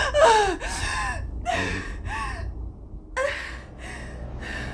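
A woman sobbing in short gasping cries and breaths, about two a second, with a brief pause about two and a half seconds in.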